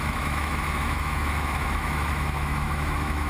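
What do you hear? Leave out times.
Great Lakes 2T-1A-2 biplane's four-cylinder Lycoming engine and propeller droning steadily in flight, with rushing air noise over it.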